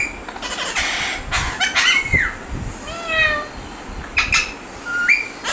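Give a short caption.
Alexandrine parakeets calling: a long string of short, sharp squawks and screeches, many of them quick arched or upward-hooked glides in pitch.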